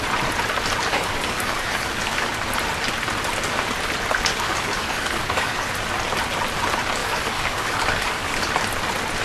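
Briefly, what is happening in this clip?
Steady rain: an even hiss dotted with many small drop clicks.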